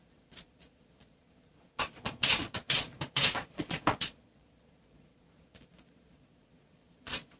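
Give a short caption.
A long-haired dog moving right against the phone, giving bouts of rapid crackling and scratching clicks.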